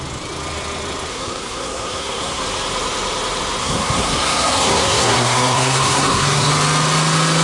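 Subaru Legacy Touring Wagon 2.0i's 2.0-litre naturally aspirated flat-four (boxer) engine, heard through the open bonnet, free-revved with no load. The revs climb gradually from idle, and from about halfway through the engine is held steady at raised rpm, louder.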